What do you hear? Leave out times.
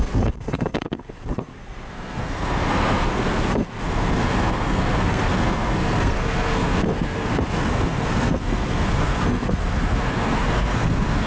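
Steady road and wind noise of a moving car, with wind buffeting the microphone.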